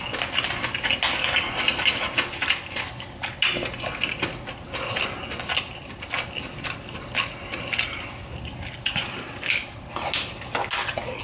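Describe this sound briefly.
Close-miked chewing of seafood-boil food, a steady run of wet mouth sounds and small irregular clicks.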